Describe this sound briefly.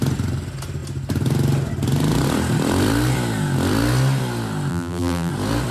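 Small 110 dirt bike's engine revving on a stand with the rear wheel spinning free, run up through the gears: the pitch climbs and drops again and again.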